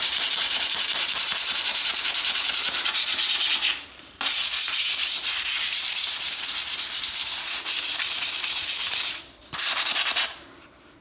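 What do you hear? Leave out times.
Quick back-and-forth hand scrubbing of an old pellet gun's metal barrel with a pad, making a harsh, rasping hiss.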